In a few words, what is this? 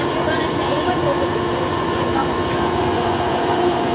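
hammer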